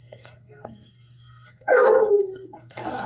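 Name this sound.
dog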